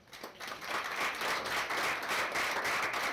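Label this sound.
applause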